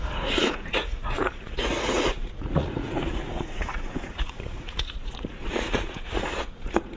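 Close-miked eating of a big chunk of cooked meat: wet chewing, lip smacks and quick clicks of biting and tearing, with a few louder hissing stretches.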